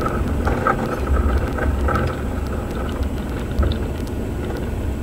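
Low, steady rumble of a Diamond DA40 on its landing rollout, its wheels rolling on the runway and its engine running.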